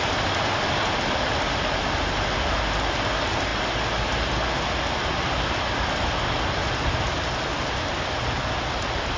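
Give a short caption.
Heavy rain falling in a steady downpour, a constant even hiss of drops with no let-up or thunder.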